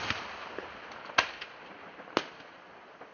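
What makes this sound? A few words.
fireworks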